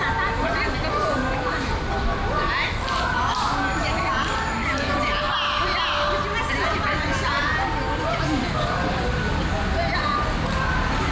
龍陣二號公園, Da’an Dist., Taipei City - in the Park
Morning in the park, Group of elderly people doing aerobics
Da’an District, Taipei City, Taiwan, 20 July 2015, 07:30